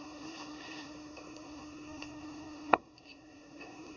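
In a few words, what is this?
room tone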